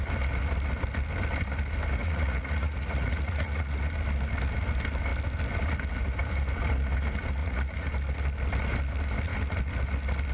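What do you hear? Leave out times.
360 sprint car's V8 engine running steadily on a dirt oval, heard from a camera mounted on the car: a loud, even drone with little change in revs.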